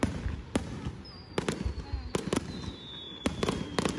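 Fireworks display: a rapid, irregular series of sharp bangs from bursting shells, about ten in all, with a thin whistle slowly falling in pitch through the second half.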